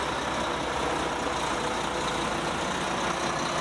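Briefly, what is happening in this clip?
Diesel engines of heavy trucks running as the trucks drive slowly past one after another, a steady low rumble.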